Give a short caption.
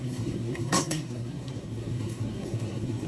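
Steady low rumble of a gas stove while egg cooks in a wok.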